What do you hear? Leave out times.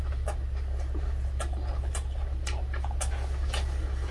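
A person chewing a mouthful of gwamegi (half-dried fish) wrapped in seaweed: faint, wet clicking mouth sounds scattered throughout, over a steady low hum.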